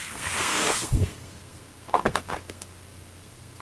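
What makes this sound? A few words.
cat toy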